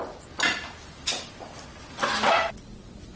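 A handful of short, scattered clinks and knocks of dishes and cutlery being handled at a dinner table, the loudest near the end.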